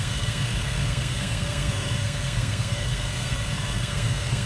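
Steady rushing airflow noise inside the cockpit of a Duo Discus glider flying fast, at about 180 km/h, with a low rumble and a thin steady tone running under it.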